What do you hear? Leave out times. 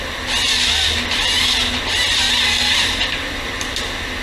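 Timberjack 1470D forestry harvester heard from a distance, its head feeding and delimbing a spruce stem.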